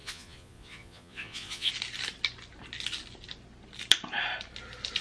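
Snow crab leg shells being cracked and peeled apart by hand: scattered snaps and crackles, with one sharp crack a little after four seconds in.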